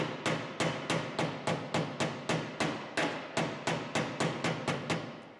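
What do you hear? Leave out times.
Teflon hammer tapping the edge flange of a Peugeot 208's front fender from inside the wheel arch.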